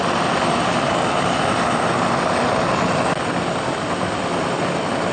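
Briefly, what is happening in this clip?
Gas burner jet flame burning with a steady rushing noise.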